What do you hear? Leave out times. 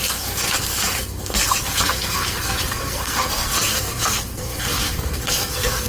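Wire whisk stirring thick corn-flour pancake batter in a stainless steel bowl.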